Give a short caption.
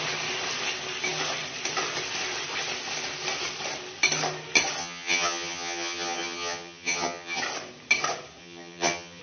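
Tomatoes and spices frying in oil in a metal kadhai, with a steady sizzle.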